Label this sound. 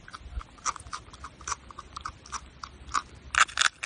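marmot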